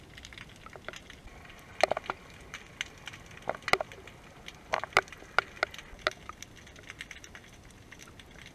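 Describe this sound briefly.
Underwater sound through a submerged camera.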